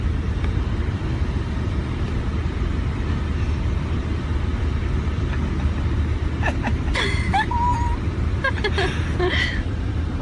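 Steady low road rumble of a car in motion, heard inside the cabin. From a little past halfway, a cat yowls and hisses in several short bursts.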